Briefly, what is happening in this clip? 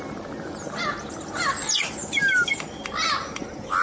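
Several songbirds singing and chirping: a mix of short chirps, whistled notes and a few falling glides over a steady outdoor hiss.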